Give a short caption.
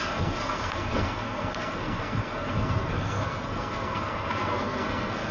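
Steady low rumbling background noise with a constant low hum and a few faint clicks.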